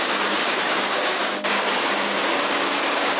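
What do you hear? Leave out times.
Small waterfall cascading over granite into a pool: a steady rushing hiss of water.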